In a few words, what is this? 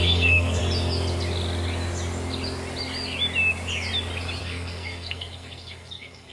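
background music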